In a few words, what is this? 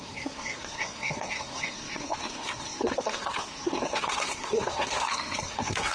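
water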